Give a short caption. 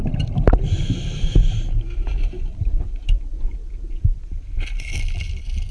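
A scuba diver breathing through a regulator underwater: a low rumbling gurgle of exhaled bubbles, and a short hiss from the regulator at each breath, several breaths in all.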